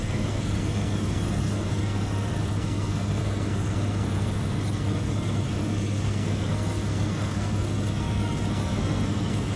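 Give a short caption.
Floatplane's propeller engine running steadily, heard from inside the cabin as a loud, even drone.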